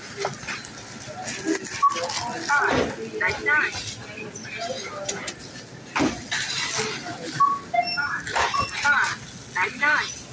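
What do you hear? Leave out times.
Indistinct voices talking nearby, mixed with scattered clicks and knocks of items being handled and a wire shopping cart rattling.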